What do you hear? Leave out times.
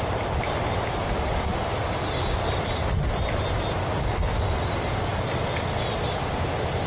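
Outdoor ambience: a steady rushing background with small birds chirping faintly and repeatedly.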